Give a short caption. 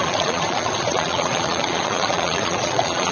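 Shallow stream running steadily: a constant rush of flowing water with fine trickling splashes through it.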